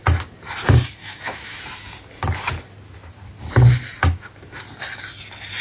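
Pages of a hardcover picture book being turned and smoothed flat by hand: quiet paper rustles and rubbing with a few soft thumps, the loudest about three and a half seconds in.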